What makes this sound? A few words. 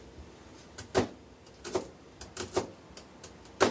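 kitchen items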